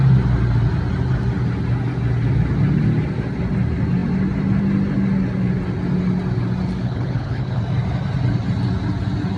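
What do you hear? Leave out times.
Homemade magnet-motor rig running: a small 12 V electric motor turning a shaft of spinning magnet rotors coupled to a 5 kg flywheel, giving a steady low hum that wavers slightly in pitch.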